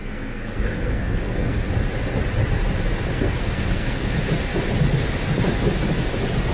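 Autec soft-cloth car wash at work: cloth strips and water spray sweep and drum over the car's windshield and body, heard from inside the cabin as a steady rain-like wash over a low rumble.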